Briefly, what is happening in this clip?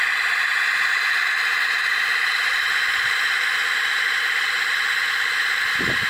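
RC model tractor's Benedini sound module playing a diesel tractor engine through a small onboard speaker, running steadily with slight rises and falls in pitch.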